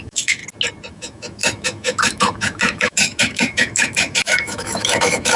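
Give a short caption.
Chopsticks beating eggs in a ceramic bowl.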